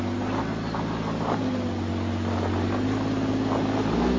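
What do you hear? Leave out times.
Kawasaki Mule Pro FXT's three-cylinder engine running at low speed as the side-by-side crawls over rocky ground, its pitch shifting with the throttle and growing louder as it approaches.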